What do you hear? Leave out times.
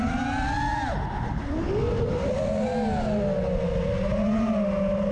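FPV quadcopter's electric motors and propellers whining, the pitch wavering up and down with the throttle.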